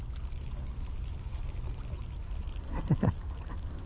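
A small perch hooked on light tackle splashing at the pond surface as it is reeled in, with two short, sharp splashes close together about three seconds in, over a faint, steady outdoor background.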